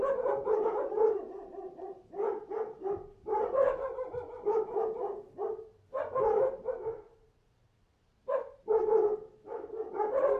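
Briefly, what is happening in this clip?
Countdown-timer alarm of many dogs barking together in a dense, overlapping chorus.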